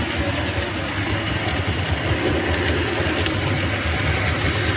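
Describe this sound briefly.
A model freight train running past on layout track, a steady rumble of motor and wheel noise.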